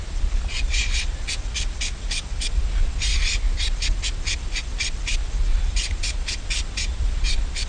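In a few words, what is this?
spray can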